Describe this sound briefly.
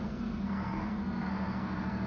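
Detroit Diesel 12V71TT V12 two-stroke diesel engine running steadily at a fast idle, with a constant deep hum and a high whine wavering above it.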